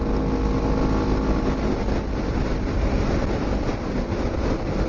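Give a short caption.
Motorcycle engine running at highway speed under a steady rush of wind noise.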